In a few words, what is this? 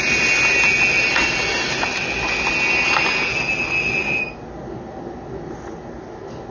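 RC skid steer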